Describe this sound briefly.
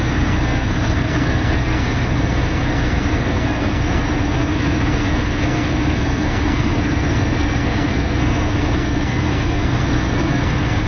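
Large marine diesel engines running in a ferry's engine room.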